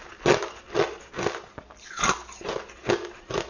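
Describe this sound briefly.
A person chewing hard, clear ice.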